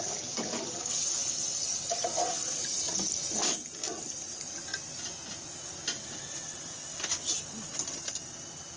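Hot frying oil sizzling and crackling in a pan as fried pieces are scooped out with a mesh strainer, with a sharp clatter about three seconds in. After that the oil left in the pan sizzles more quietly, with scattered pops.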